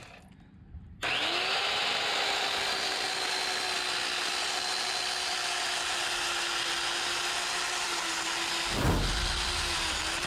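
Worx corded electric chainsaw with a new, sharp chain cutting through a log. The motor stops, then starts again suddenly about a second in and runs with a steady whine, its pitch sagging slightly near the end. A short, loud burst of noise comes about eight and a half seconds in.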